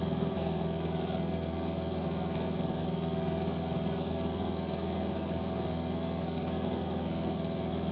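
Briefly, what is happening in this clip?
Piper PA-28 Warrior's four-cylinder Lycoming engine and propeller running at climb power, heard inside the cabin as a steady, even drone.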